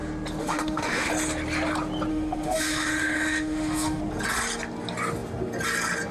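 Rough scraping strokes, irregular, about one to two a second.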